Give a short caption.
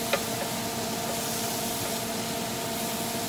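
Black tiger shrimp sizzling in garlic butter in a grill pan: a steady hiss over a constant hum, with a few light knocks of a wooden spoon against the pan.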